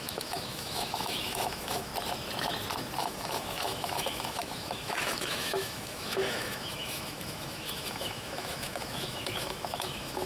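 Screwdriver working screws into a string trimmer's plastic engine housing and carburetor mount: irregular small clicks and light taps of metal on plastic, with a sharper click near the end.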